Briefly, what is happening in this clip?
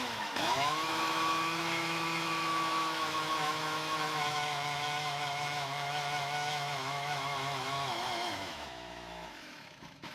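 G888 large two-stroke chainsaw, a Stihl MS880 clone fitted with an aftermarket tuned pipe, making a dyno pull. It is blipped up and down a few times.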